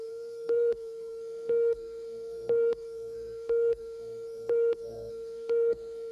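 Broadcast videotape countdown leader tone: a steady mid-pitched tone that jumps louder in a short beep once a second, in step with the countdown.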